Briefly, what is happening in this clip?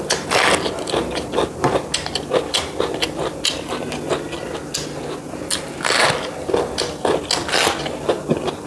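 A person eating: chewing and biting, with frequent crisp crunches and a few louder ones spread through.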